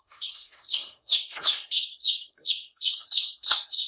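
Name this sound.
chicks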